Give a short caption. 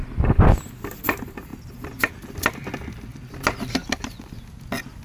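Kitchen knife chopping a potato on a wooden cutting board: several sharp knocks of the blade on the board.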